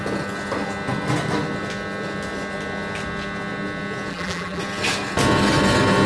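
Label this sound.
kiln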